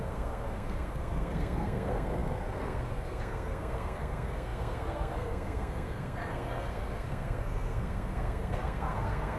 Ascolto il tuo cuore, città, I listen to your heart, city. Several chapters **SCROLL DOWN FOR ALL RECORDINGS** - Noon’s bells with dog at Easter in the time of COVID19 Soundscape
"Noon’s bells with dog at Easter in the time of COVID19" Soundscape
Chapter LXII of Ascolto il tuo cuore, città. I listen to your heart, city
Sunday April 12th 2020. Fixed position on an internal terrace at San Salvario district Turin, thirty three days after emergency disposition due to the epidemic of COVID19.
Start at 11:30 a.m. end at 00:35 p.m. duration of recording 1h:05’:00”